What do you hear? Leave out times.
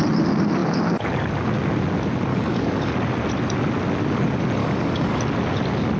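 Gyroplane's engine and propeller running in flight, with wind noise.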